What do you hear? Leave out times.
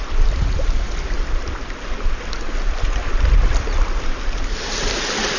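Wind buffeting the microphone in gusts, a heavy low rumble, over small sea waves washing against shoreline rocks.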